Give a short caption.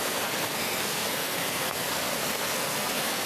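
A river swollen by two days of heavy rain rushing in spate, a steady, even wash of white water.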